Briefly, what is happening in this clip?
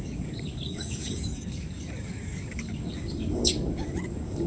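Wet baby monkeys crying.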